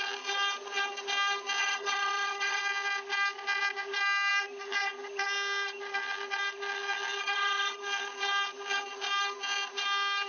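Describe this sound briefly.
6090 desktop CNC router's spindle whining at a steady pitch while its bit carves a relief into a wooden board, with a rough, constantly fluttering cutting noise over the whine.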